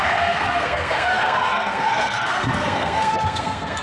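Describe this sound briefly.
A basketball bouncing on a hardwood gym floor during live play, with repeated sharp impacts, among unintelligible shouts and calls from players and spectators that echo around the gym.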